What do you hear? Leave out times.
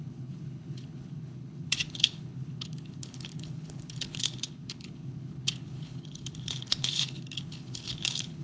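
Snap-off utility knife blade carving a varnish-coated bar of dry soap: irregular crisp scraping and crackling strokes as shavings come off, over a steady low hum.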